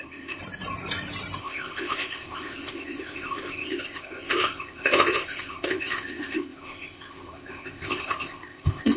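Hamsters scurrying through wood-shaving bedding: dry rustling and scratching with small clicks, with louder scratchy bursts around the middle and near the end.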